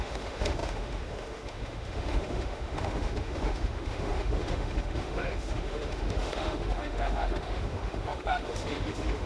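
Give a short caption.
Steady low rumble of the truck's engine and its tyres running over cobblestone paving, heard inside the cab.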